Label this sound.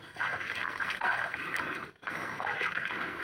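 footsteps in water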